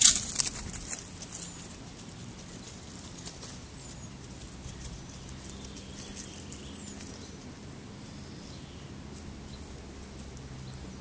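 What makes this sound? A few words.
rustling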